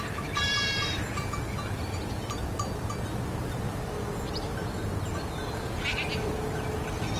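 A sheep bleating about half a second in, with a second short call about six seconds in, over a row of faint light clinks.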